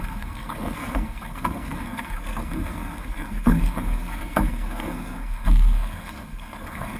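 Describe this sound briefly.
Water splashing and sloshing along the hull of a six-person outrigger canoe (OC6) as the crew paddles, over a low rumble. Irregular knocks and thumps come through.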